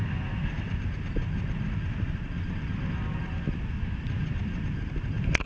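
Loaded coke hopper cars of a freight train rolling past: a steady rumble of steel wheels on the rails with a faint high ringing. Near the end a sharp click comes, and the sound suddenly drops much quieter.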